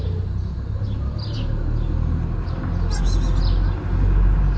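Steady low outdoor rumble with small birds chirping briefly a few times, and a quick cluster of sharp chirps about three seconds in.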